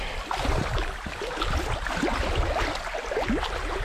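Small waves lapping and splashing at the lake shore, a quick irregular patter of little splashes, over a low rumble of wind on the microphone.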